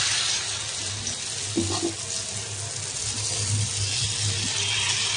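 Adai batter sizzling in hot oil on a dosa griddle as it is ladled and spread, a steady hiss that is loudest at the start, eases after about a second and swells again near the end.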